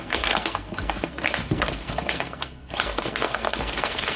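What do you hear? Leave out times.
Thin plastic ration pouch crinkling and rustling as hands work it open and pull out a clear zip-lock bag of packets.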